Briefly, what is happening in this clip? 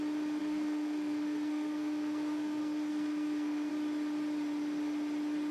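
Vitamix blender running steadily at full speed, with a constant high motor hum, liquidizing soaked sea moss and water into a smooth gel.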